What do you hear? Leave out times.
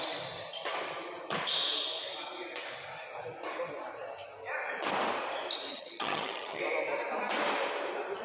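Badminton rally.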